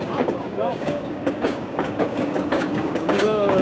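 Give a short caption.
Heritage steam train passing at close range.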